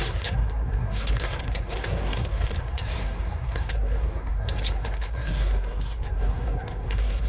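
A person chewing a mouthful of burger: faint, irregular soft clicks and smacks of the mouth, over a low steady hum.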